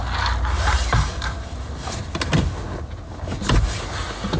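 A drink sipped through a plastic straw, then several sharp clicks and knocks scattered over a few seconds as the cup and lid are handled.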